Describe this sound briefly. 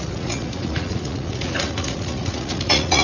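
Rava cheela batter frying in oil on a nonstick pan with a low steady sizzle, and a few light clicks of a metal utensil against the pan.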